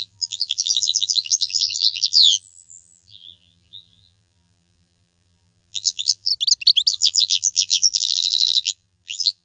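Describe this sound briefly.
Wild-caught European goldfinch singing: quiet twittering phrases broken by three loud bursts of rapid, high-pitched trilling.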